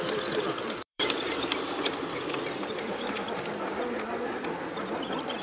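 LGB garden-railway container train running along the track, its wheels giving light clicks and rattles over the rail joints, with insects chirping in a high, pulsing trill. The sound cuts out for a moment about a second in.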